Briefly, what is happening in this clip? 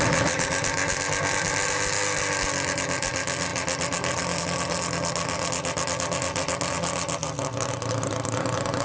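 Mazda 13B peripheral-port rotary engine running at low road speed, a fast, choppy pulsing exhaust note. The engine note shifts several times as the throttle and revs change.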